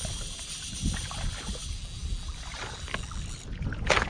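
Wind rumbling on the microphone at the water's edge, with scattered small knocks and scrapes. A sharper noisy burst comes about four seconds in, and the sound cuts off suddenly near the end.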